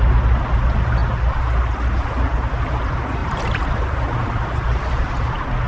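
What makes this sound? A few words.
stream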